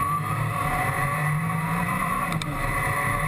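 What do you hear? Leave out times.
Triumph Tiger 955i three-cylinder motorcycle engine under way, heard from onboard.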